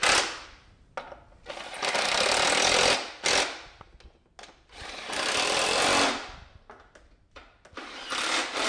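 Electric impact wrench running the ignition coil pack's mounting bolts down tight, in bursts. There are two longer runs of about a second and a half each, a couple of short blips around them, and several quick blips near the end.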